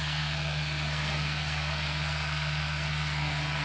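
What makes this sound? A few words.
combine harvester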